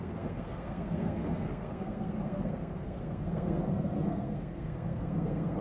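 Sea waves washing against dark shoreline rocks: a steady, deep rush of water that swells a little about a second in and again around four seconds.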